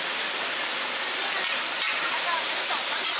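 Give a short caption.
Taiwanese oyster omelettes (egg, oysters and bean sprouts) sizzling steadily in oil on a flat griddle.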